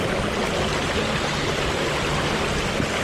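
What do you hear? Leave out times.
Creek water running steadily over a shallow gravel riffle.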